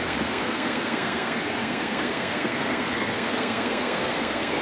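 A rocky mountain stream rushing over stones and small cascades: a steady, even water noise.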